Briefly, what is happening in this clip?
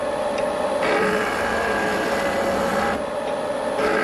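A wood lathe runs with a steady hum while a hand-held turning tool cuts the spinning wooden blank. The rasping hiss of the cut swells and drops with each pass of the tool.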